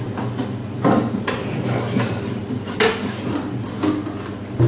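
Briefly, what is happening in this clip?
Hard plastic parts of a protein skimmer knocking and clicking as they are handled and fitted into the skimmer case.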